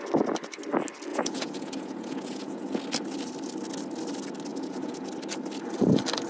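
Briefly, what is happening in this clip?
Small metal parts of an HO model streetcar chassis handled and wiped with a paper towel: scattered light clicks and scrapes over a steady low background hum.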